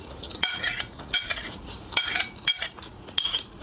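Metal spoon clinking and scraping against a ceramic plate while scooping up food: several short ringing clinks, irregularly spaced.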